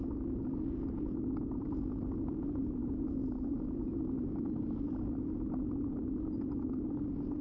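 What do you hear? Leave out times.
Steady rumble of wind and rolling noise on a bike-mounted camera during a ride.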